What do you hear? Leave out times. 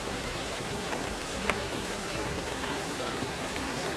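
Steady rain falling on forest leaves: a dense, even hiss with scattered individual drop ticks.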